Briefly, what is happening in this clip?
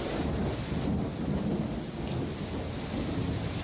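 Heavy monsoon rain falling.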